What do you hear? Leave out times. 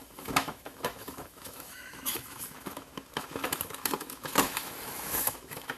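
A cardboard toy box and its clear plastic clamshell being opened by hand: irregular clicks and crinkles of cardboard and plastic.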